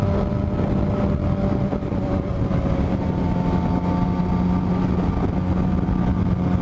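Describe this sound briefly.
2007 Suzuki GSX-R 750's inline-four engine under way at a steady cruise, heard over wind noise. Its pitch holds steady for about half the time.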